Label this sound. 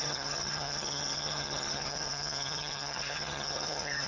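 insects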